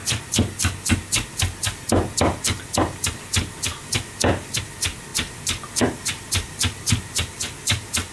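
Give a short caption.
Cleaver chopping meat and onion on a plastic cutting board.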